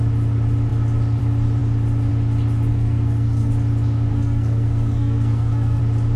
Soundscapes > Urban
A recording of the harmonies produced by machinery in the bottom level of a parking garage. Also contains some drips in the background. Equipment: Pair Clippy Omni mics Zoom F3 Field Recorder